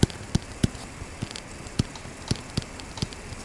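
Stylus tip tapping and clicking on a tablet screen while handwriting: about ten sharp, irregularly spaced ticks.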